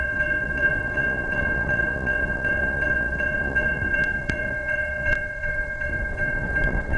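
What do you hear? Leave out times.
A railroad crossing bell ringing in rapid, even strikes, over the low rumble of a freight train rolling past, with a few sharp clanks now and then.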